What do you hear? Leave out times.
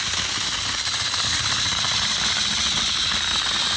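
Battery-powered TOMY Trackmaster toy locomotives running against each other in a pulling contest on plastic track: their small electric motors and gears give a steady high whir.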